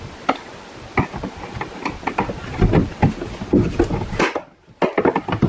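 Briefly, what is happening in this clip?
Irregular sharp clicks and knocks of a plastic trim panel tool prying plastic push-pin retainers out of a Ram 1500's hood insulation liner.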